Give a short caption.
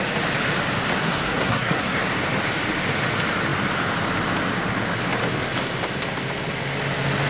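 Muddy floodwater rushing along a street in heavy rain, with cars driving through it and their tyres throwing up water.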